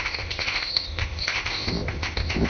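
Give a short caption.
Steady low rumble of a fishing boat under way, with wind on the microphone and scattered sharp crackles.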